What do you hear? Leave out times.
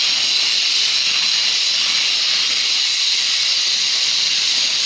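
Steady high hiss, with a few faint taps and scrapes of a trowel working mortar on a stone stair step.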